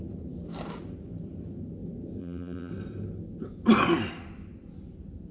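A man sneezes once, loudly, about three and a half seconds in, after a softer drawn-in breath, over a steady low rumble.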